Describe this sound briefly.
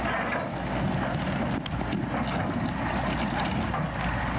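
An excavator bucket crushing a small motorboat, the hull and cabin breaking up in a continuous run of cracking and crunching over the excavator's running diesel engine.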